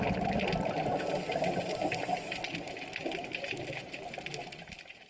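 Underwater ambience picked up through a camera housing: a low rumble with dense, irregular crackling clicks, fading out near the end.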